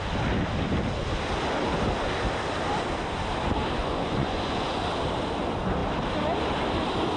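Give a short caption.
Steady wind noise buffeting the microphone, over small waves washing up onto a sandy shore.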